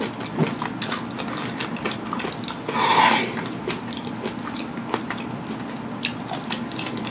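Close mouth sounds of Paqui Haunted Ghost Pepper tortilla chips being chewed with the mouth closed: soft wet smacking and small clicks, with a brief breath-like sound about two and a half seconds in.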